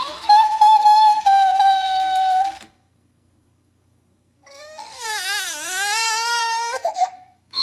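A talking hamster plush toy plays back a toddler's whine in a sped-up, high-pitched voice. After a silent pause, the toddler cries with a wobbling, wavering pitch.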